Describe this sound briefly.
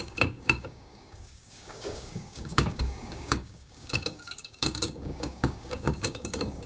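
An adjustable wrench and an extension bar clinking, scraping and knocking against a steel power steering rack as its inner tie rod is turned loose, in irregular bursts of metal-on-metal clatter.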